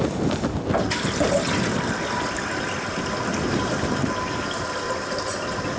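Kitchen tap running water into a stainless steel pressure cooker at the sink, a steady rush with a faint ringing tone as the pot fills. A few clanks of the pot about a second in.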